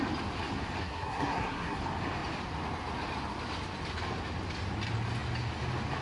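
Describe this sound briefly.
High-reach demolition excavator at work: its diesel engine runs under load while concrete and rubble crunch and clatter down from the building in a continuous rumble.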